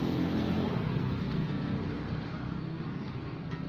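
A motor vehicle engine running steadily, slowly growing fainter.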